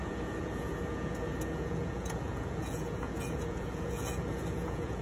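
Steady machine hum and air noise of an equipment room, with a few faint light clicks as a cooling fan and its wiring connectors are handled.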